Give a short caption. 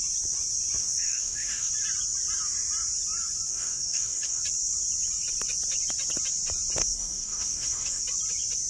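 Outdoor ambience by a pond: a steady, high-pitched insect drone throughout.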